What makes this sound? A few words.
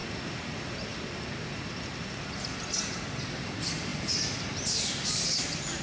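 monkey eating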